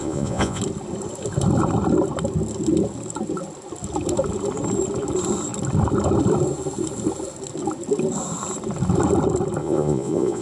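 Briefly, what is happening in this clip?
Underwater sound of a scuba diver breathing through a regulator.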